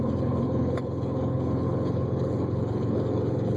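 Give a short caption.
2012 Subaru WRX's turbocharged flat-four engine running at low revs, heard from inside the cabin while driving on snow.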